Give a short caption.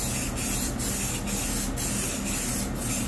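Aerosol spray can spraying a final even coat over the painting.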